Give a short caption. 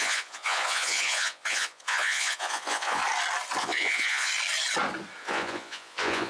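A steel trowel scraping mortar and pressing it into the joints of a rubble stone wall: a long run of short, irregular scrapes.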